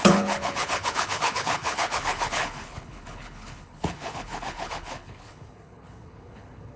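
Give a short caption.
A scouring sponge scrubbed rapidly back and forth on a hard kitchen surface in quick, rhythmic strokes.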